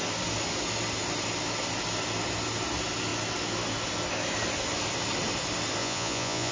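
A 700 mm band saw cutting machine for toilet tissue logs running with a steady motor whir and hum, while a paper log feeds along its infeed.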